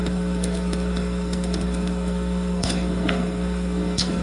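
Steady low electrical mains hum, with faint laptop keystrokes and two sharper key clicks, about three and four seconds in, as a web search is typed.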